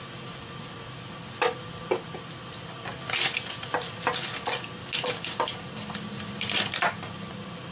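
Scattered light taps, knocks and clicks of hands handling craft pieces on a tabletop, including a paper-covered pumpkin cutout being stood up on the table, over a faint steady hum.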